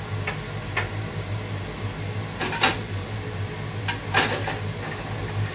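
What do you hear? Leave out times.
A frying pan clacking and knocking lightly against a gas hob's pan grate at irregular intervals as it is set down and swirled to melt butter, over a steady low hum.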